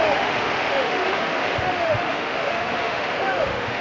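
Basketball arena crowd applauding and cheering after a home-team basket: a steady wash of noise with a few scattered shouts.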